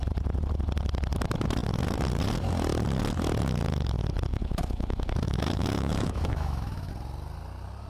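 Motorcycle engine running loudly right at its exhaust silencer as the bike pulls away, the sound fading into the distance over the last couple of seconds.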